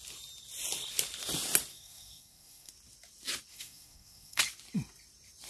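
Rustling and tearing of leaf litter and shoot sheaths, then a few sharp separate snaps as a fresh, water-filled bamboo shoot is worked loose and broken off by hand.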